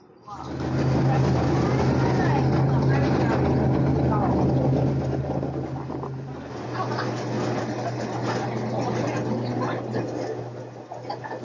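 Small ferry boat's engine starting to run under way with a steady low drone, which drops to a lower pitch and a quieter level about six and a half seconds in; voices are heard over it.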